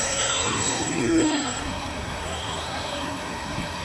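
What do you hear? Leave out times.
Electric motor and propeller of a Carbon-Z Yak 54 3X RC aerobatic plane in flight, a whining drone whose pitch rises, falls and levels off again and again as the throttle changes.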